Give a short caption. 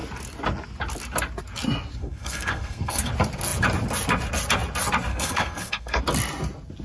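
Hand ratchet with an 18 mm socket backing the nut off a sway bar end link stud, its pawl clicking in quick irregular runs as it is worked back and forth.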